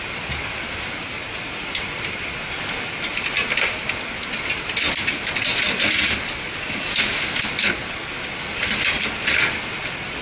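Scattered plastic clicks and knocks as the image transfer belt unit of a Konica Minolta bizhub C252 copier is gripped and slid out of the machine. The clicks come in small clusters, busiest in the middle and again near the end.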